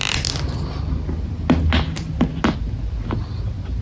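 A small plastic figure handled and set down on a tabletop: a brief rustle of hands near the start, then a handful of light clicks and taps as it is placed and adjusted.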